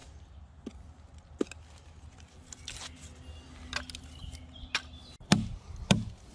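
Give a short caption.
Fiskars X5 camping axe chopping into wood.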